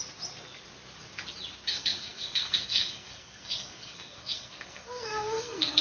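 A cat meows once about five seconds in: a drawn-out, wavering call that falls in pitch at the end.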